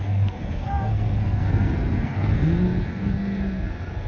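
Beach ambience: a low steady rumble with scattered voices of people around.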